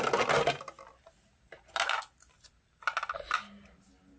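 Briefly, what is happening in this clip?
Small hard plastic toy parts being handled.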